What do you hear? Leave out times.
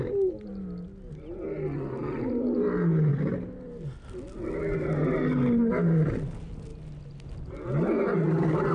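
Lions roaring: a long series of deep roars, one after another, with brief pauses between them.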